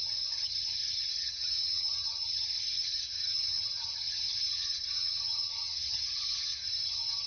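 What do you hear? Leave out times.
CNC milling machine's end mill cutting a pocket in a steel block on a high-speed toolpath.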